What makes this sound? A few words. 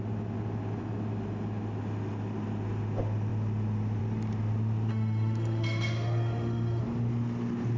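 truck engine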